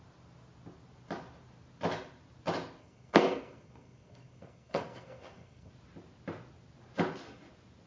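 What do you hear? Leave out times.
Kitchen knife chopping green onion on a cutting board.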